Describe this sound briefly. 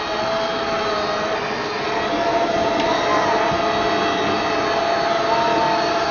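Home Hero robot vacuum running.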